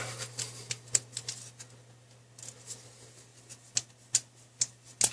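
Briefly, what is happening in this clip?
Small knife blade scraping and clicking against a metal watch buckle as it cuts away a wax seal: scattered light clicks and scrapes, over a steady low hum.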